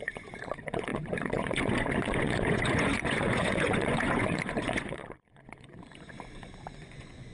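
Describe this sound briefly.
Scuba diver's regulator breathing.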